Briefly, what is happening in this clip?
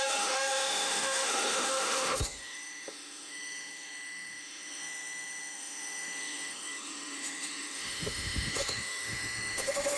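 Oscillating multi-tool starting up and cutting freehand into the soft metal of a carpet kicker head.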